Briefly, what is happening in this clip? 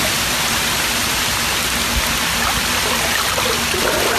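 River water sloshing and splashing around a person wading waist-deep, with small scattered splashes and drips.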